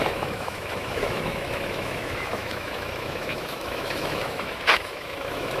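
Toyota Hilux pickup driving slowly out of a rut over a rocky dirt track, its engine running steadily under light load, with one sharp knock about five seconds in.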